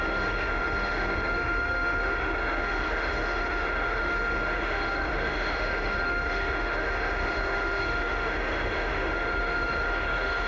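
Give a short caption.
Diesel-electric freight locomotives running at idle: a steady engine rumble with a high whine held over it, as one locomotive is eased slowly up to couple to another.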